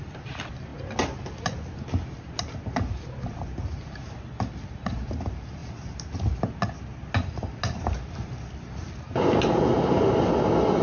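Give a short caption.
Light clicks and taps of chopsticks against a steel mixing bowl.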